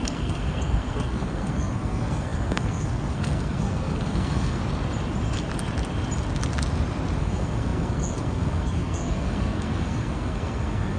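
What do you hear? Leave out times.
Footsteps through a garden over a low steady rumble, with scattered light clicks and faint short bird chirps now and then.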